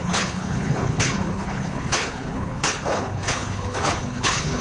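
Hammer blows on corrugated galvanized iron roofing sheets as a shanty is dismantled: about seven sharp metallic strikes at an irregular pace, each with a brief ring.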